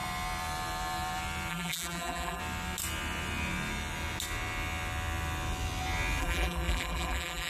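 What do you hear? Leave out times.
A new Kemei cordless hair clipper's motor and blade running with a steady hum, taken to have plenty of power and a noticeable vibration.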